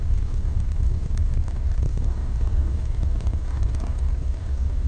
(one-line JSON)
{"title": "Poznan, Mateckiego Street, bathroom - water static", "date": "2012-10-27 21:10:00", "description": "a weak flux of water hitting the sink. mics placed millimeters from the hitting point. water continuously hitting the surface of the sink creates beautiful, intricate static sounds.", "latitude": "52.46", "longitude": "16.90", "altitude": "97", "timezone": "Europe/Warsaw"}